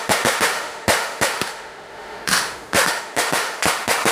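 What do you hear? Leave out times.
Aerial fireworks firing in a continuous volley: many sharp bangs in quick, irregular succession, with crackle and hiss between the shots.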